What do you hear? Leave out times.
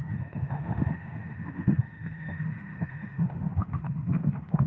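Muffled underwater sound from a submerged camera: water gurgling and sloshing over the microphone, with an uneven low rumble and scattered clicks.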